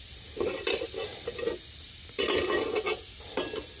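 Metal parts clinking and knocking together as they are handled: a flat metal plate set against a bent sheet-metal shell and shifted, in a few short bursts of sharp knocks.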